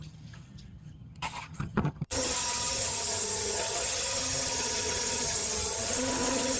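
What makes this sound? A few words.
angle grinder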